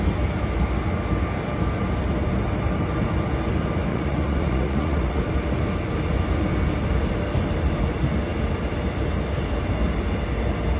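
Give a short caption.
Train pulling away along the track.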